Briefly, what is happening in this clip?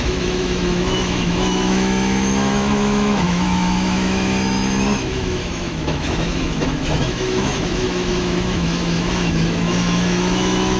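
Race car engine revving hard from inside the stripped cabin, its pitch climbing under acceleration and dropping sharply at each gear change or lift off the throttle, several times over.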